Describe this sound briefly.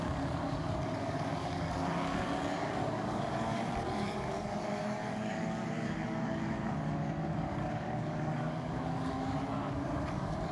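Several vintage racing car engines running hard as a group of cars passes, their overlapping engine notes rising in pitch as they accelerate.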